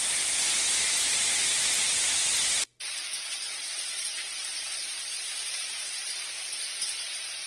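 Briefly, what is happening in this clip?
Hail and rain pelting down hard in a hailstorm: a dense, steady hiss.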